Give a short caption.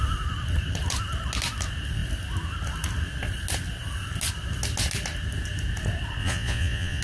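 Wood campfire crackling, with frequent irregular sharp pops and snaps of burning wood. A faint steady high-pitched drone runs behind it.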